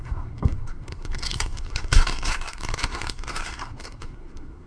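Foil wrapper of a Bowman Draft baseball card pack crinkling and tearing as it is opened by hand, with cards clicking and sliding against each other; the crackle is densest in the middle.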